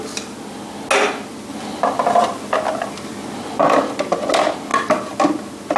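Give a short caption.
Spoon knocking and scraping as canned tomatoes are emptied into a plastic food processor bowl.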